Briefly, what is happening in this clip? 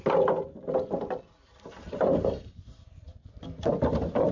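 Long wooden roof poles knocking and clattering against each other as they are dragged and shifted on a pile, in several separate bursts of hollow wooden knocks.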